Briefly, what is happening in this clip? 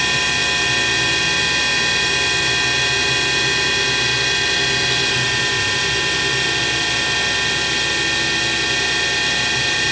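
CNC milling machine running steadily, its spindle and small end mill cutting a slot along a VSR-10 airsoft cylinder, giving an even machine drone full of steady whining tones.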